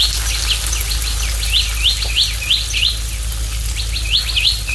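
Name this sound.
bird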